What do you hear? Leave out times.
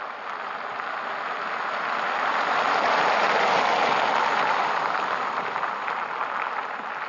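2019 Kia K900 sedan driving past on an asphalt road.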